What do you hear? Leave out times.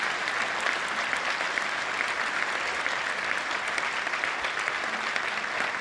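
Theatre audience applauding steadily, a dense even clatter of many hands clapping.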